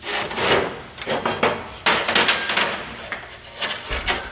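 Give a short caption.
Plasma torch head and its small metal consumables being handled on a steel welding table.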